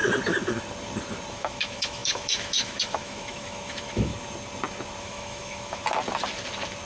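Miniature horse foal's hooves on turf: a quick run of sharp hoofbeats about one and a half seconds in, and a single louder one later. A short high call sounds at the very start.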